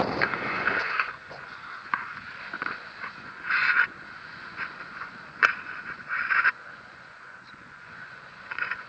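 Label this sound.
wind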